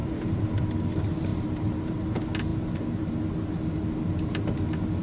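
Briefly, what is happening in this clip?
A car's engine and road noise, a steady low rumble with a faint steady hum, with a few faint clicks.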